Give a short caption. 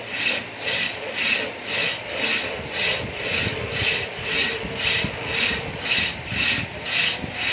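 Rope running back and forth through an overhead pulley as a shoulder-exercise pulley's handles are pulled in turn.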